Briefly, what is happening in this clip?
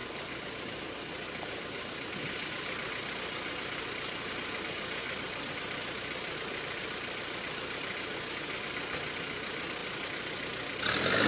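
Diesel engine of a large Kubota cab tractor running steadily.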